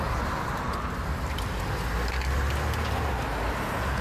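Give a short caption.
Road traffic at a city intersection: car engines running with a steady low hum and cars passing, with a few faint clicks.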